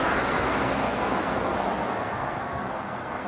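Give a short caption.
Cars and a semi-trailer truck hauling a race car transporter driving past close by.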